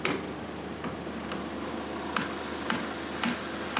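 Lump hammer striking a lock gate's steel collar, knocking it free: a series of sharp metal-on-metal blows, about two a second, over a steady engine hum.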